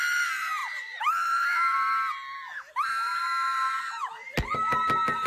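A person screaming at the top of their voice: three long, high-pitched held screams, then a fourth held cry near the end with a fast, even clicking under it.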